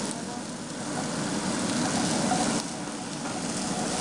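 Diced bell peppers sizzling in a hot non-stick frying pan without oil as they are stirred with a spatula; the sizzle eases slightly about three seconds in.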